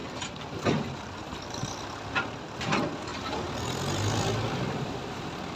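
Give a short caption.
Diesel engines of Mahindra Yuvo tractors running as they drive through shallow water, with water splashing around the wheels.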